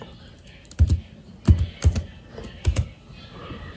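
Computer keyboard keys being typed: a handful of short, irregularly spaced keystrokes as a search word is entered.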